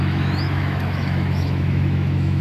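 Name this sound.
car engine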